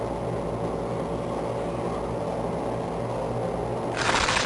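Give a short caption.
Steady mechanical drone with a constant hum from the fan machinery of a man-made tornado exhibit.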